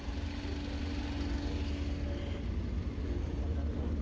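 A car engine idling steadily, a low rumble with a faint even hum over it.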